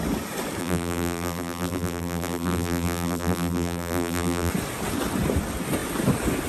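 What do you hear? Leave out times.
Strong wind buffeting the microphone in uneven gusts, over the rushing noise of surf.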